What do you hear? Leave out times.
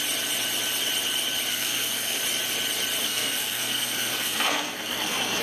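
Metal lathe running with a steady motor hum while a cutting tool takes a cut on a cast model locomotive wheel.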